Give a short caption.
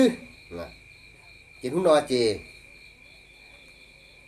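Crickets calling in a steady, unbroken high-pitched trill that carries through the pauses in a man's talk.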